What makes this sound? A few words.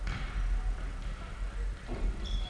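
ball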